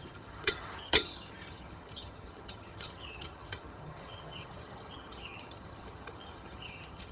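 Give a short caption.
Light metallic clicks and taps of a hand tool and a steel control lever being fitted and its nut tightened on a small engine's linkage.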